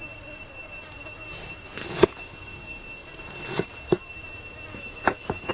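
A kitchen knife cutting a lime against a wooden chopping block, giving about six sharp knocks. The loudest comes about two seconds in, and a quick run of three cuts comes near the end. A steady high-pitched drone runs behind them.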